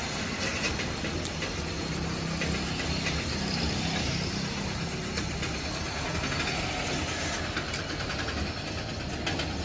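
A motor runs steadily with a low rumble, with a quick run of light clicks in the last few seconds.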